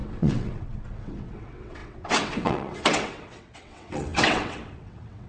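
Crowbar prying wooden plank panelling off a staircase: loud knocks and cracks of wood and metal, three strong ones a second or so apart in the second half.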